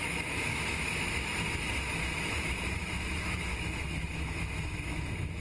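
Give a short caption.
Dodge Viper's V10 engine heard from a camera mounted on its hood.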